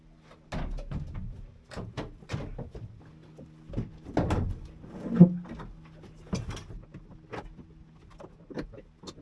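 Scattered knocks, clunks and scrapes of a small air-cooled generator set on its mounting frame being handled and shuffled into a fiberglass enclosure, busiest about four to five seconds in, over a steady low hum.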